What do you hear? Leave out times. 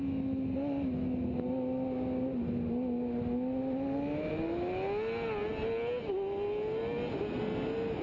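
Sport motorcycle engine at racing revs, heard from the rider's helmet over steady wind noise. The pitch sinks as the bike slows into corners and climbs as the throttle opens again.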